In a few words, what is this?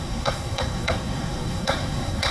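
ratchet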